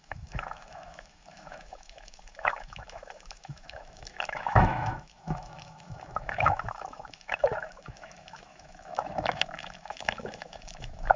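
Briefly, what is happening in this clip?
Underwater sound picked up by an action camera in its waterproof housing: muffled, uneven swishing and gurgling of water as a freediver swims, with a few louder thumps spread through it.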